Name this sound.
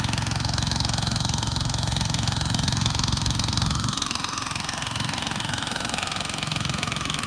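engine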